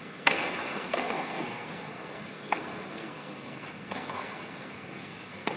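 Tennis rally: a ball struck back and forth by rackets, five sharp pops spaced about every one and a half seconds, the loudest about half a second in, over a steady arena crowd murmur.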